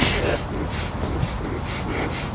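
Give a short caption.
A person breathing hard.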